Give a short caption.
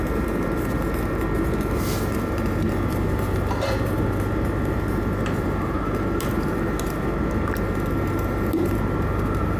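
Steady background hum with a faint high tone, broken by a few light clicks and knocks of a utensil against a wok of chicken in water.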